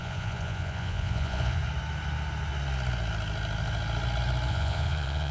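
Heavy diesel engines of a dump truck tipping its raised bed and a crawler bulldozer running together, a steady low rumble.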